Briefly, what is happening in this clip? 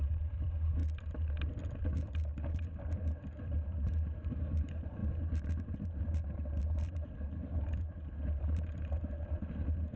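Mountain bike riding over a snowy gravel road. A steady low wind rumble on the camera microphone runs under the tyre noise, with frequent clicks and rattles from the bike over the rough surface.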